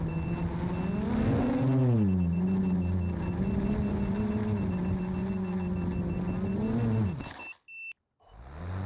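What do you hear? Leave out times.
Brushless motors and propellers of an Armattan Rev2 FPV quadcopter, heard from the onboard camera, whining up and down in pitch with the throttle over a rush of air.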